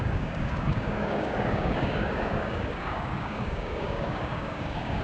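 P-51D Mustang's Packard-built Merlin V12 engine running, a steady rough low rumble.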